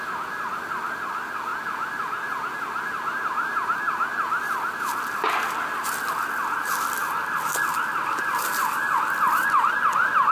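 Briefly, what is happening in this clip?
Emergency vehicle siren in a fast yelp.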